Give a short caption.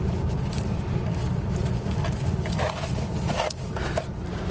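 Nitrile gloves being pulled from their cardboard box and handled: continuous rustling and rubbing with scattered crinkles and clicks, and a sharp tap late on.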